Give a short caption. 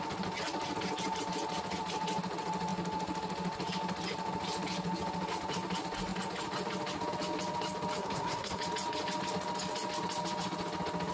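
CNY E960 computerized embroidery machine stitching, its mechanism running with a steady whine and hum and stretches of fast, even needle ticking.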